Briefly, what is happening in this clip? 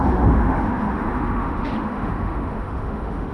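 Street traffic.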